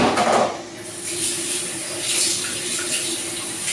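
Dirty cleaning water tipped out of a basin into a kitchen sink, a sudden gush that lasts about a second, followed by lighter splashing and clattering at the sink.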